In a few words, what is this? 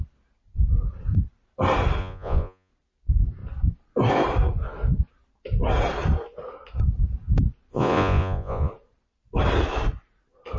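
breathing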